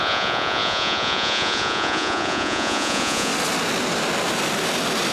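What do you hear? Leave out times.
Japan Airlines Boeing 787-8 Dreamliner's GEnx turbofans on landing approach, passing low overhead.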